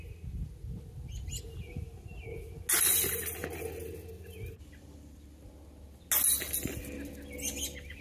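Discs putted into a disc golf basket hitting the metal chains twice, about three seconds apart. Each hit is a sudden jingling clatter that rings on for a second or so.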